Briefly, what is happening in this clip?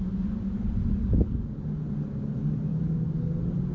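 Steady drone of an engine running, its pitch wavering slowly up and down over a low rumble.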